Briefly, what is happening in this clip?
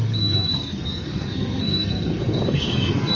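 Busy city road traffic heard from a moving vehicle.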